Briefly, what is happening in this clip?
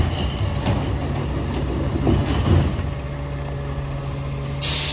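Peterbilt 520 garbage truck with a McNeilus ZR automated side-loader body working cart pickups. The diesel engine rises and falls in pitch as the hydraulic arm cycles, with repeated knocks of carts being dumped and handled.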